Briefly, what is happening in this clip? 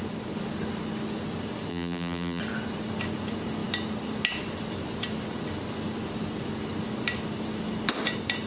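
Hammer and mallet striking metal on an anvil in scattered, irregular taps.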